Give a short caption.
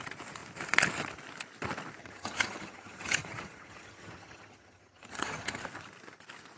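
Leaves and branches of robusta coffee plants rustling and crackling irregularly as they are handled during pruning, with a few sharp clicks.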